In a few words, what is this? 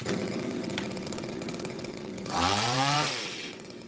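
hedge trimmer engine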